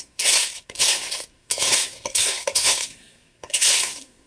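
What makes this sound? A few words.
LEGO pieces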